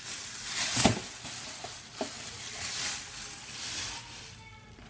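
Clear plastic packaging crinkling and rustling as it is handled, with a sharp crackle about a second in and a smaller click a second later, dying away near the end.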